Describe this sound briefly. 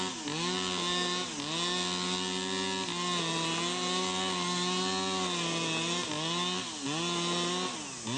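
Two-stroke brush cutter with a nylon-cord head running at high revs.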